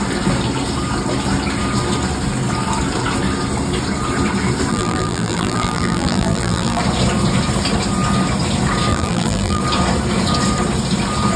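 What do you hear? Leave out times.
Dishwasher running mid-wash: a steady hum from the circulation pump under the continuous spray and splash of water inside the tub.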